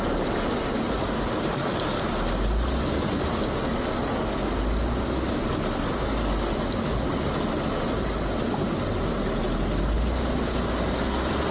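Jeep Wrangler running through creek water: a steady engine rumble mixed with rushing water, and uneven wind buffeting on the microphone.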